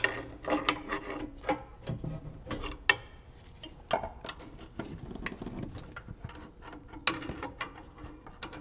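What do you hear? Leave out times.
Scattered light metallic clicks and clinks of engine-hoist chains and hardware being handled around a hoisted engine, irregular rather than rhythmic.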